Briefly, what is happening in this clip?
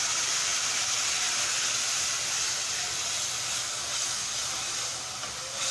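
Wet ground onion-tomato masala paste sizzling loudly in hot mustard oil in a metal kadai as it is stirred with a wooden spatula. The sizzle slowly dies down as the paste cools the oil.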